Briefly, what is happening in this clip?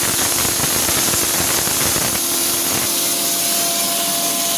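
Steady hiss and crackle of arc welding on a gantry welding portal running a seam along a steel beam, under a steady droning machine hum.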